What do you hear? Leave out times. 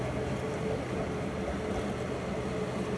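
C58 steam locomotive working a train: quick, even exhaust beats growing louder.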